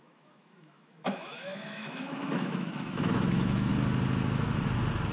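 Onan Cummins P4500i inverter generator started by remote key fob: a sharp click about half a second in, then the engine catches and its speed rises. It settles into a steady run about two and a half seconds in.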